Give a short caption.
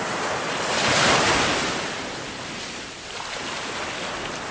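Ocean surf.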